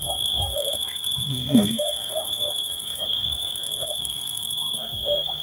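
Crickets chirping in a night chorus: one steady, unbroken high trill, with a second, higher and rapidly pulsing trill that drops out now and then.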